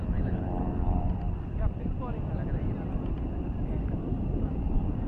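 Open-field ambience dominated by wind rumbling on the microphone, with distant players' voices calling across the ground and a faint steady drone.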